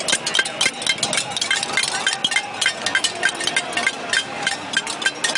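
Sharp metallic clanks, several a second and unevenly spaced, each with a brief ringing: metal objects struck over and over by people in a protest crowd.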